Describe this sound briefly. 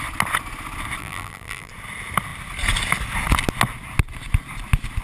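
Dirt bike engine running over a rough trail, with frequent sharp knocks and clatter.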